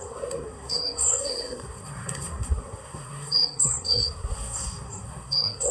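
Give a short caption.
Garden birdsong.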